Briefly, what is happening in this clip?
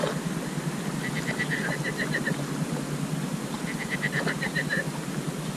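An animal's call.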